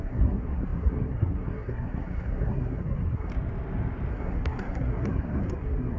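Wind rumbling on the microphone of a moving bicycle rider, a steady low buffeting with faint street noise and a few light clicks about four and a half seconds in.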